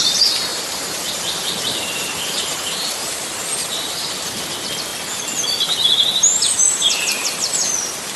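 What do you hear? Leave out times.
Steady rain hiss with songbirds singing over it.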